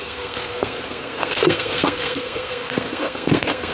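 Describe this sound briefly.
Honeybees buzzing in a steady low hum around a freshly cut comb being transferred into a wooden hive box, with scattered sharp knocks and clicks from handling the frame.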